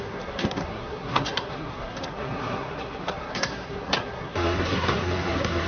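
Light metallic clinks and taps of serving utensils and the domed lid on a stainless-steel buffet chafing dish, several separate taps spaced about a second apart over a low background noise. About four and a half seconds in, the sound cuts to a louder steady low hum with a few more taps.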